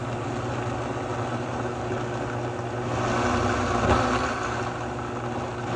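Vitamix blender motor running steadily on a very thick roasted-hazelnut and cocoa paste, a heavy load that is beginning to stall the blender. Its sound grows louder and brighter about two and a half seconds in.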